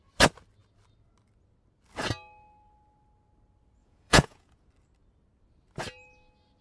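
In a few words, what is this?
shovel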